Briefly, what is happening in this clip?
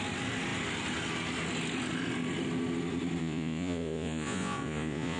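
Motorcycle, moped and scooter engines riding past one after another, their engine pitch rising and falling as they go by.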